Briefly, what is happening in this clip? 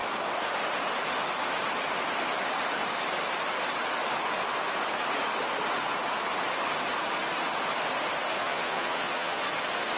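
Artificial waterfalls of the Mirage volcano cascading down the rock face into the lagoon: a steady rush of falling water.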